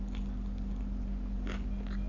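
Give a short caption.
A person biting into and chewing a sesame-seed-bun chicken burger: scattered soft crunches and wet mouth sounds, over a steady low hum.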